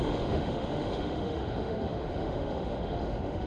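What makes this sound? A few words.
surf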